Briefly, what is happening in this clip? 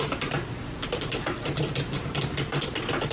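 Typing on a computer keyboard: a steady stream of quick key clicks in uneven bursts with brief pauses.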